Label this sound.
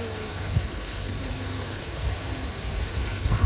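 crow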